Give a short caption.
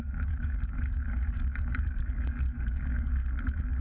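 Steady wind rumble on a bike-mounted camera's microphone, with the knobby tyres of a mountain bike rolling on the lane.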